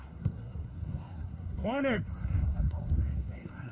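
Shouting voices of youth soccer players and sideline spectators: several short calls, with one loud shout about halfway through.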